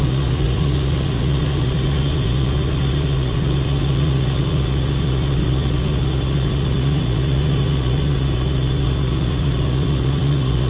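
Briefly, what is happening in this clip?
Helicopter in flight, its rotor and engine running steadily: a loud, even drone with a strong low hum and a fainter high whine.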